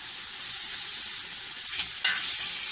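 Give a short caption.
Pre-boiled mutton pieces sizzling in hot oil and tomato-onion masala in a large aluminium pot, a steady hiss.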